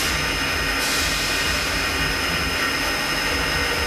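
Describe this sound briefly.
Mori Seiki NL3000 CNC lathe running C-axis milling: the live-tool end mill spinning against the part with a steady machine whine made of several high tones.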